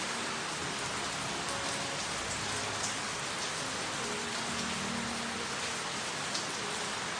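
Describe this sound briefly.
Steady rain falling, an even hiss with a few louder single drops.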